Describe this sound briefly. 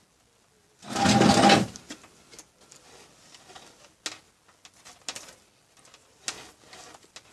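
Handling noises on a workbench: a circuit board, tools and multimeter probe leads being picked up, moved and set down, with scattered light clicks and knocks.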